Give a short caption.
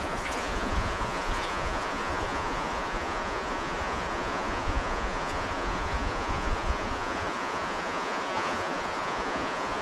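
Water of a river pool rippling and splashing.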